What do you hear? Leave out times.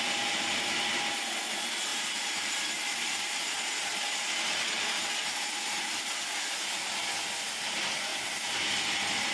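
Large band sawmill running, its blade cutting lengthwise through a log fed along the table: a loud, steady mechanical rush, with a higher hiss that grows stronger during stretches of the cut.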